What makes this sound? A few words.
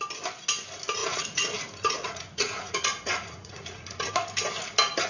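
spoon stirring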